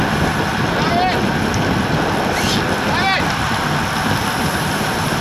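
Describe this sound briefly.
Steady rush of wind over a bike-mounted action camera's microphone, with tyre and road noise, from a road bike riding at about 24 mph.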